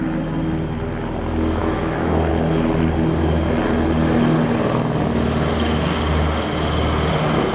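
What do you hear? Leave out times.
Two military helicopters flying past in formation, a steady hum of rotors and turbines with a low pulsing throb.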